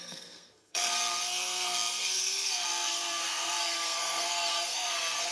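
Dremel-type rotary tool with a cut-off wheel cutting a slot into the end of a threaded steel leveler stud. It starts abruptly about half a second in, after an earlier sound has faded out, and runs as a steady high whine and hiss whose pitch wavers slightly as the wheel bites.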